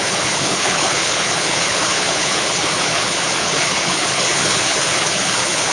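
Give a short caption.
Ocean surf breaking on a beach, heard as a steady, even rush of white noise without separate wave crashes.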